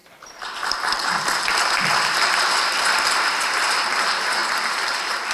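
Audience applauding: the clapping rises about half a second in, holds steady, and begins to thin out near the end.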